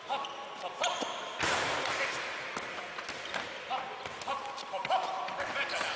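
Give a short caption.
Handballs bouncing on a wooden sports-hall floor as players dribble, a series of short sharp bounces, with voices talking in the hall throughout.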